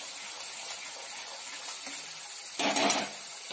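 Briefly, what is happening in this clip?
Masala paste and ground spices sizzling in hot oil in a steel kadhai while being stirred with a spoon.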